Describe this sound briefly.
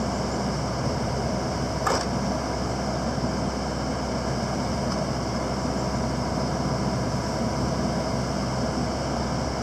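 Komatsu PC78 hydraulic excavator running steadily, its diesel engine and hydraulics working as the arm and quick coupler are operated. A few short sharp metallic clicks.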